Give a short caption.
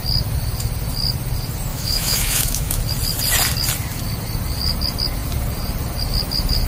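Insects chirping in short, high-pitched pulses at irregular intervals, with a few brief soft rustles of hands peeling a persimmon.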